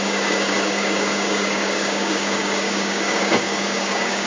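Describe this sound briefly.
Robot vacuum cleaner running.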